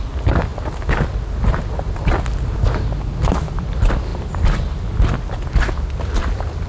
Tandel, Luxemburg - Tandel, forest walk
An einem Sommer Morgen in einem Laubwald. Ein Flugzeug überfliegt die Region und der Klang der Schritte auf steinigem und leicht matschigem Waldgrund.
On a summer morning. Walking through a broadleaf forest. The sound of a plane crossing the region the steps on the stoney and light muddy forest ground.
7 August 2012, ~09:00